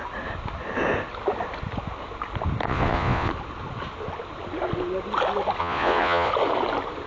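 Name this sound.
water splashing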